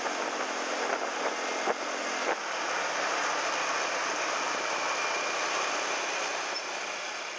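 Riding a Yamaha motorbike: a steady rush of wind and road noise with the engine running underneath, fading out near the end.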